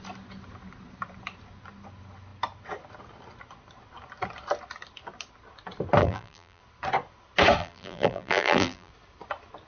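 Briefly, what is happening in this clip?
Clicks, taps and light knocks of a clear plastic box and insert being handled as a model railway coach is worked out of its packaging and set down on the track.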